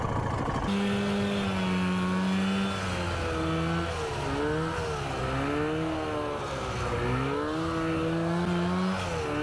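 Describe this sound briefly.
Two-stroke 400cc engine of a 1970s PPT mini tank running hard, its pitch rising and falling as it revs, with several sharp dips and recoveries.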